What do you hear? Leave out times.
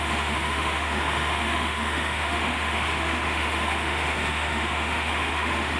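Large vertical band sawmill running at a steady pitch and level while it saws slabs from a trembesi (rain tree) log.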